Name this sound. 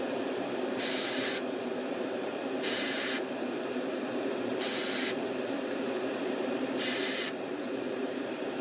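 airbrush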